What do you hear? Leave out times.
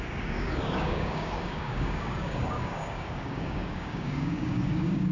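Busy city road traffic: a steady low rumble of engines and tyres, with a few louder swells as vehicles pass.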